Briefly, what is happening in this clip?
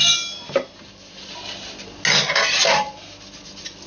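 Steel utensils and dishes clattering and clinking against each other and a stainless steel sink as they are scrubbed and set down by hand, in irregular bursts with short pauses between.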